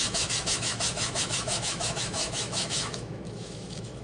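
Fingertips rubbing rapidly back and forth over microfine glitter stuck to adhesive tape on a card front, burnishing the glitter down: even scratchy strokes about six a second that stop about three seconds in.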